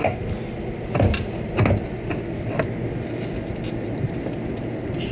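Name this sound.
wheel hub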